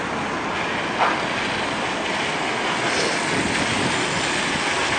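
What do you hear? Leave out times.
Single-deck buses pulling through a bus station and passing close: engines running and tyres hissing on the wet road, with a few short sharp air hisses.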